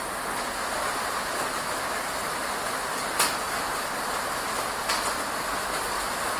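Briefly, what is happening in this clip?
Steady hiss of heavy rain pouring down.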